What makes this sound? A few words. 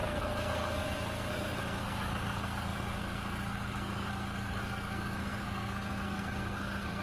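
diesel engine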